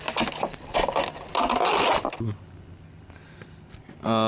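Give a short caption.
Adhesive tape being peeled off around the edge of plastic packaging: a run of crackling clicks and scrapes.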